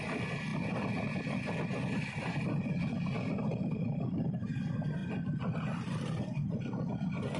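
Steady wind rush on the microphone and motorcycle running noise while riding along a road at speed.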